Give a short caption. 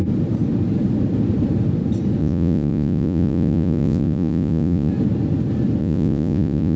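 Boeing 767-300ER cabin noise in flight, a steady low rumble of engines and rushing air heard from a window seat.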